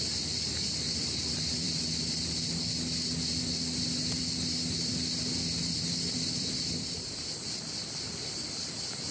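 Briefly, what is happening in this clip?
Insects chirring in a dense, steady high-pitched chorus.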